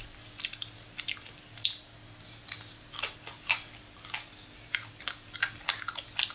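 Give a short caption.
Close-miked biting and chewing of a chocolate-coated ice cream bar on a stick: the thin chocolate shell cracks with many sharp crackles between softer chewing, over a low steady hum.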